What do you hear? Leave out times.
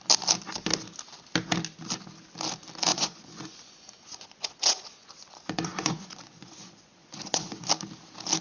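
Plastic MF8 Gigaminx puzzle being turned by hand: quick, irregular runs of clicks and clacks as its layers rotate.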